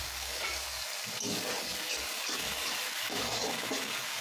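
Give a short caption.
Onion and ginger paste with chilli and turmeric frying in oil in a karahi, sizzling steadily while a metal spatula stirs and scrapes it.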